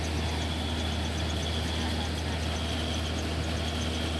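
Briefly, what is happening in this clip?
Old family-size rice milling machine running under load, milling rice.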